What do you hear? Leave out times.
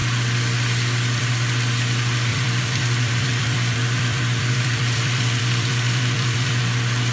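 Steak sizzling steadily in a frying pan over a gas burner, an even hiss, under a constant low hum.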